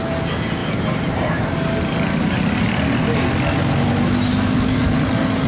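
A motor vehicle's engine running steadily, growing louder about halfway through and holding until near the end, over outdoor background noise.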